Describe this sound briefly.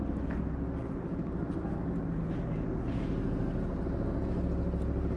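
Steady low hum of motor vehicle engines in city street traffic, with a few faint clicks over it.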